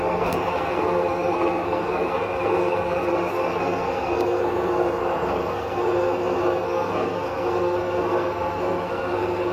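Märklin gauge 1 model E91 electric locomotive under way, its ESU LokSound V4 XL decoder playing a steady electric-locomotive running hum through the model's speaker, with the model's wheels rolling on the track.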